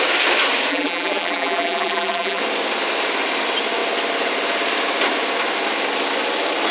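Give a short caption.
Bandit Model 2290 wood chipper running and chipping hardwood logs.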